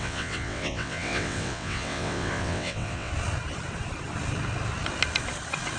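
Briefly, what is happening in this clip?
Steel brick trowel tapping and scraping on bricks and mortar as bricks are laid and bedded: a scatter of sharp clicks and clinks.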